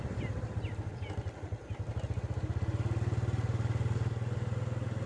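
Motorcycle engine running while riding along a dirt road. The engine sound dips about one and a half seconds in and grows stronger again about a second later.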